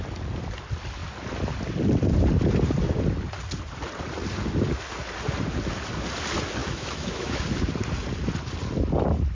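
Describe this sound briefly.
Wind buffeting the microphone in gusts, over the sloshing and splashing of muddy water as elephants wallow and roll in a waterhole.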